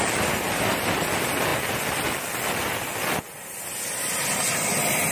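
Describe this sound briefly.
CNC plasma cutter torch cutting steel plate: a loud, steady crackling hiss of the plasma arc and its air.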